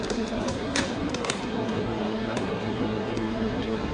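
Eggs being cracked and separated: a scatter of light clicks and taps of eggshell against bowl rims, over a steady low hum.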